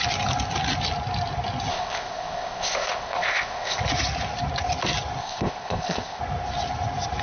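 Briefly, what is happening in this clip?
Thin plastic bags crinkling and rustling as hands handle them, in irregular bursts.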